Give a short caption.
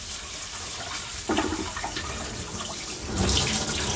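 Kitchen tap running into a stainless steel sink and a metal pot, the splashing rising and falling in strength.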